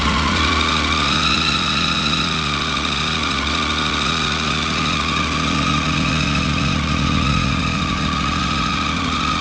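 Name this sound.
motorcycle engine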